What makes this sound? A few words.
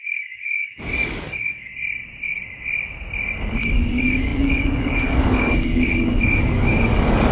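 cricket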